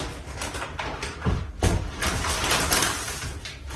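Paper gift bag and a bouquet's crinkly red wrapping rustling and crackling as the bouquet is pulled out of the bag, with a louder bump about halfway through.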